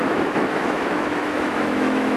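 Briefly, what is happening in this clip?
Supermoto motorcycle engine running at a steady cruise under heavy wind rush on the microphone.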